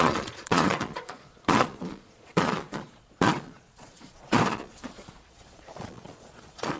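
A microwave's dented sheet-metal casing being beaten by hand and foot: six hard, sudden thuds about a second apart, then two lighter ones near the end.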